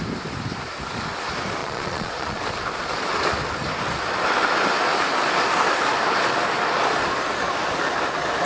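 Steady hissing rush of skis sliding over packed snow, with wind buffeting the microphone, growing louder about halfway through.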